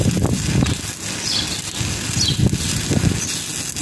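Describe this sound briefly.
Stick (shielded metal arc) welding: the electrode's arc crackling and sputtering steadily.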